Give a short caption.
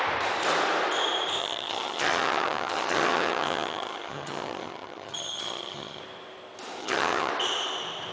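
Squash rally.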